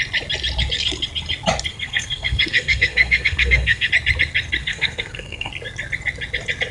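Rapid, trilling chirps from a small animal calling: a fast, even run of high pulses for several seconds, which breaks off about five seconds in and resumes more faintly.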